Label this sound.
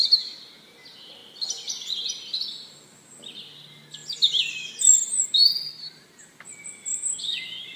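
bird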